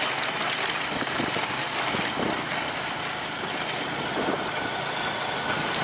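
Motorcycle riding over a bumpy dirt road: steady engine and wind rush on the handlebar-mounted camera, with a few short knocks from the bumps.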